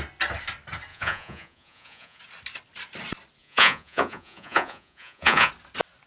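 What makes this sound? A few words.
power drill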